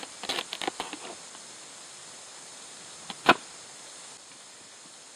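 Kitchen knife cutting and scraping the skin off a pumpkin: a quick run of short scraping clicks, then one sharp knock about three and a half seconds in.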